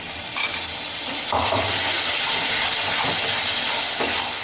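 Thin ground masala paste sizzling and frying in hot oil in an aluminium kadhai as more is poured in from a steel mixer jar, with a metal spatula stirring and scraping the pan. A sharp knock about one and a half seconds in, after which the sizzle grows louder.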